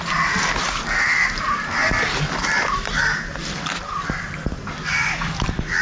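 Crows cawing over and over, several calls in quick succession, with a scatter of sharp clicks and taps.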